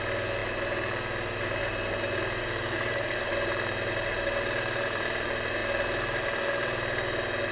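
Longarm quilting machine running and stitching freemotion: a steady mechanical hum with the fast, even rhythm of the needle.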